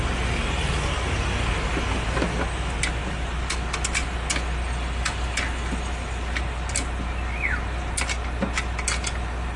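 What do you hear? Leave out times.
A vehicle engine running steadily as a low hum.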